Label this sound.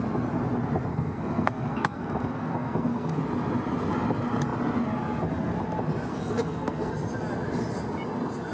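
car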